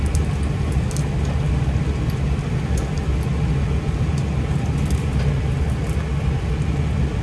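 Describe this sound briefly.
Spring roll wrapper shallow-frying in hot oil in a frying pan.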